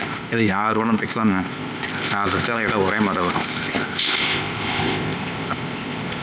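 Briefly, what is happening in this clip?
Singer sewing machine stitching neck tape onto a jersey collar, running over a steady hum.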